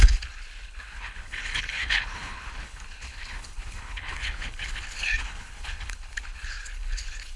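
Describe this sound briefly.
Footsteps crunching and sliding on loose scree.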